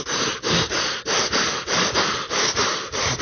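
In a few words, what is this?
breathing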